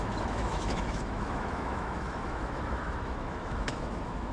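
Steady traffic and road noise heard from a moving bicycle on a city street, with one faint click near the end.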